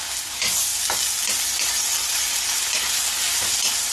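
Food frying in a pan with a steady sizzle while it is stirred. A utensil knocks against the pan about six times at uneven intervals.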